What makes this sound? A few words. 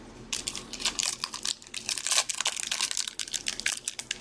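card pack wrapper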